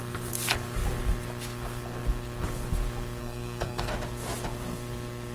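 Steady electrical mains hum with a few faint, scattered rustles and knocks.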